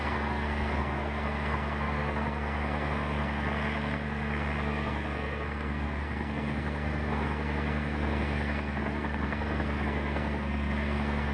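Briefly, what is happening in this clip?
Bell 47 G-2 helicopter running on the ground, its piston engine and turning rotor giving a loud, steady drone that holds one pitch without rising or falling.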